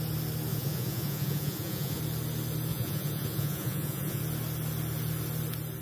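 A machine running with a steady, even drone that drops away suddenly at the end.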